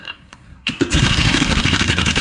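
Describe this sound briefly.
Impact wrench hammering down the nuts on a bead-lock ring, pulling the ring down evenly onto the tire bead.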